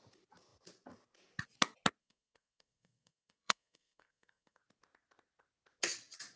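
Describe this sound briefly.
Scattered faint clicks and taps.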